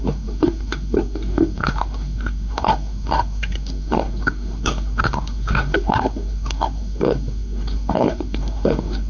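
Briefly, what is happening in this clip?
Bogorodsky chalk being bitten and chewed close to the microphone.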